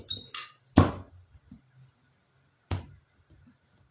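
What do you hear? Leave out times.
Lengths of stiff wire handled and pushed onto a wire ring: a few sharp clacks and scrapes.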